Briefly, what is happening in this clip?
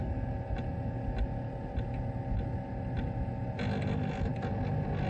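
Osborne 1's 5¼-inch floppy drive loading a program.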